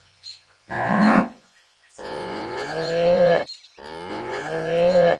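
Cow mooing three times: a short moo about half a second in, then two long moos, each rising in pitch.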